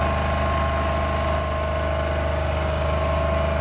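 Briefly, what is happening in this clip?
Very old 6 kW diesel generator set running just after starting.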